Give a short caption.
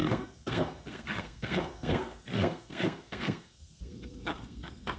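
Hand-sanding the cut edges of a plastic car interior panel.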